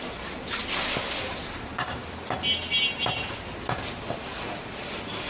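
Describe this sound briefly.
Large cleaver chopping goat meat on a wooden log chopping block: about six sharp chops at uneven intervals.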